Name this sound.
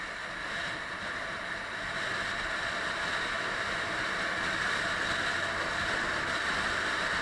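wind noise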